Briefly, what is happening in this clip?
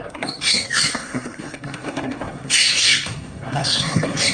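Alexandrine parakeet giving a dozen or so short, raspy, high calls, often in close pairs, over a low steady hum.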